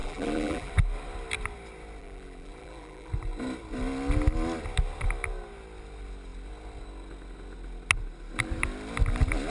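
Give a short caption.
GasGas dirt bike engine revving up and down over and over as the throttle is worked.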